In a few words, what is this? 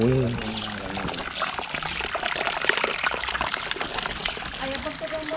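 water trickle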